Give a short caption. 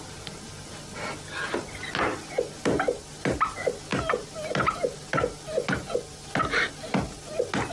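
A non-speaking autistic young man making irregular clicking and smacking mouth noises.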